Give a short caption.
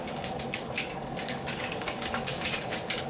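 Thin plastic freezie tube crinkling and crackling in irregular bursts of clicks as fingers pull and work at its stuck top to get it open.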